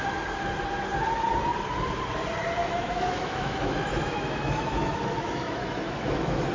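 Metro train noise on the platform: a steady low rumble with a whine that rises in pitch between about one and four seconds in.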